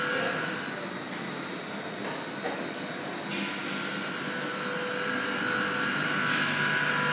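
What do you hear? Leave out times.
Automatic bucket filling line running: a steady machine whir of conveyors and motors with several constant tones.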